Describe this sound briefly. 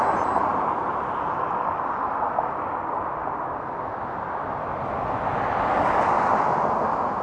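Traffic passing on the road while riding.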